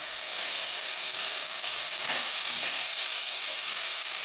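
Ginger-garlic paste sizzling in hot oil in an aluminium pressure cooker, growing louder about half a second in, while a steel spoon stirs it.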